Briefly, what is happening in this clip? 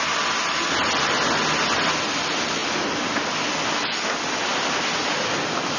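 Steady, loud noise of a running sawmill line: conveyor chains, rolls and saws running together, with a faint steady whine through most of it.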